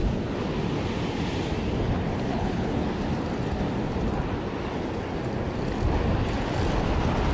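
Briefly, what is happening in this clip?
Rough sea surf washing and breaking on a rocky lava shore, with wind buffeting the microphone.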